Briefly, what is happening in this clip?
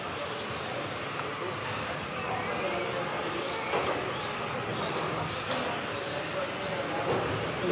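Radio-controlled racing cars running laps in a reverberant hall, their electric motors whining up and down as they speed up and brake, with a few sharp knocks along the way.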